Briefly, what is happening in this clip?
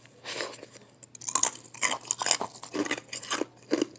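Biting and chewing of soft chunks of pressed blended ice: irregular clusters of crunches, with short pauses between bites.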